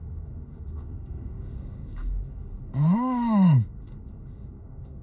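A man chewing noodles, with faint smacking clicks over a low steady rumble. About three seconds in he gives one drawn-out voiced 'mmm' whose pitch rises and then falls.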